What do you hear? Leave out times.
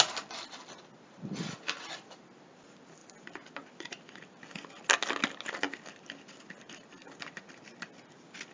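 Plastic and metal parts being handled and fitted together by hand.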